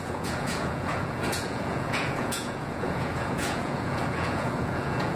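Speed Queen front-loading washer filling with water at the start of a wash cycle: a steady rush of water with scattered clicks.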